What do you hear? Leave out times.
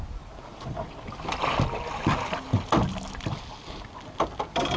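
A hooked fish being netted and brought into a boat.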